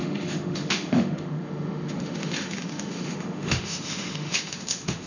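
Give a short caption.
Sheets of adhesive tile-setting mat and their paper backing crinkling and rustling as they are handled and pressed onto the wall by hand.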